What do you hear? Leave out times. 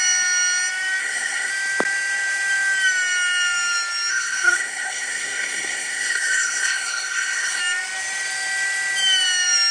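A woodworking power tool running with a steady whine.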